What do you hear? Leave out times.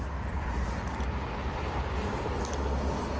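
Road traffic on a wet city boulevard.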